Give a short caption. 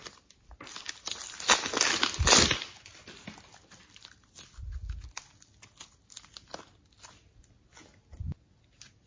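Hands squeezing and stretching thick slime and pulling it out of a plastic tub: sticky crackling and tearing sounds.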